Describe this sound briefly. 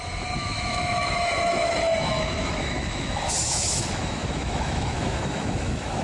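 TILO Stadler FLIRT electric multiple unit running in and slowing past the platform: rolling rumble with an electric motor whine that falls in pitch as it brakes, over a thin steady high squeal.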